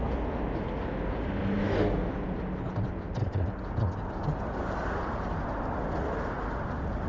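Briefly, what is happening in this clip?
Road traffic on a multi-lane city street running past the pavement, a steady hiss of cars.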